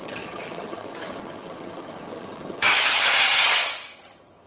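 ZIPPTORK cordless DC torque-control impact wrench hammering a flange bolt tight: a loud burst of about a second, starting about three seconds in, that winds down and stops. Before it, a few faint clicks of handling.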